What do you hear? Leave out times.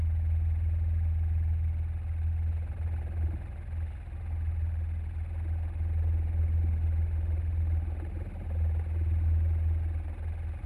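Eurocopter EC120B helicopter heard from a camera mounted on the aircraft: a steady, loud low rotor drone with turbine noise as it descends over a ship's deck and settles into a hover.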